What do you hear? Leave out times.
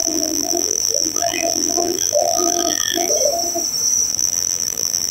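Crickets trilling: a faint, steady, high-pitched drone of chirping insects.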